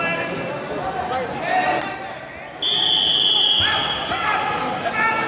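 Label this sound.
whistle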